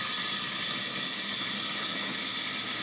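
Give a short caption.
Angle grinder driving a 2.5-inch diamond core bit into a concrete roof tile to widen a misdrilled hole.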